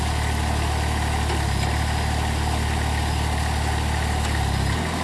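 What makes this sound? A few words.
skid steer engine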